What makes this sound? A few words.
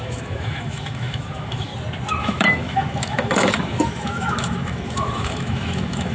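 wiring connector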